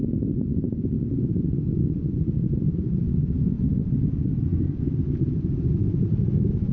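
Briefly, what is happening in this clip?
SpaceX Falcon 9 rocket engines heard as a steady low rumble with scattered crackles.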